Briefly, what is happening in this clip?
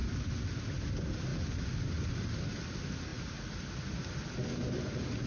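Long rolling thunder rumble over steady rain.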